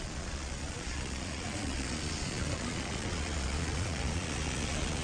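City street traffic on wet roads: a steady hiss and low rumble of passing cars, slowly growing louder toward the end.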